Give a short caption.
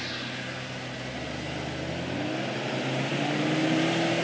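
Off-road 4x4 engine running as the vehicle drives across rough ground.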